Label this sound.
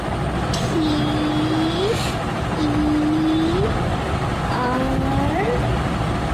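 human voice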